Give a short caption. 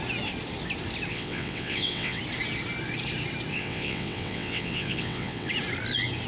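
Several wild birds chirping and calling.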